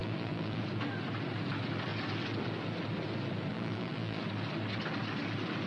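Northrop P-61 Black Widow's Pratt & Whitney R-2800 radial engines running steadily on the ground during start-up and warm-up: an even, unbroken drone with a strong low hum.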